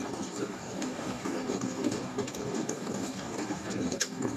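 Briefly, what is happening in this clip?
Hodekt electric kettle heating water with a dense, uneven rumble.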